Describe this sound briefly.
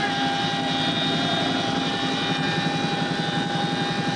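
Cabin noise inside a CH-47 Chinook tandem-rotor helicopter: a fast, even rotor beat under a steady high whine, continuous and loud.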